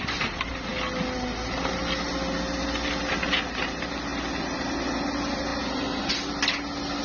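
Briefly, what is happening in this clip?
Caterpillar E120B hydraulic excavator's diesel engine running steadily, its note shifting and dipping at times as the hydraulics take load.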